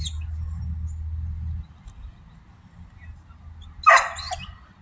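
Vizsla giving one loud, short bark about three-quarters of the way in, followed by a smaller second yelp.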